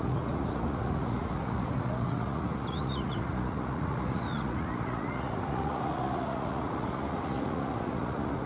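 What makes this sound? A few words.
engine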